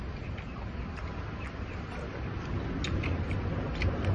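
Soft jelly being scraped and scooped out of a cut-open green jelly coconut: small scattered scrapes and wet clicks, over a low steady rumble that grows a little louder in the second half.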